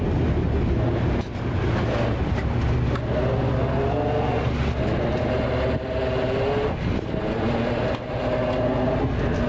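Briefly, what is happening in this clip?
Fishing boat's engine running steadily.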